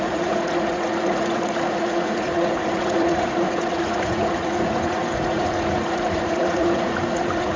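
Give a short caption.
Small stream flowing and trickling between snow banks, a steady rushing with a constant low hum underneath.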